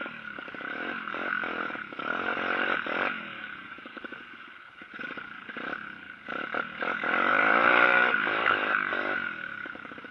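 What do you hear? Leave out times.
Dirt bike engine revving up and down as it is ridden over snow, with occasional knocks.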